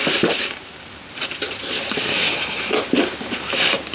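Hands rummaging inside a leather camera case: soft rustling and rubbing, broken by a handful of light clicks and knocks as small metal items inside are moved about.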